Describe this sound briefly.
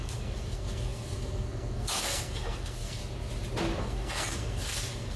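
Masking tape being pulled off the roll or peeled from the panel in a series of short tearing rips.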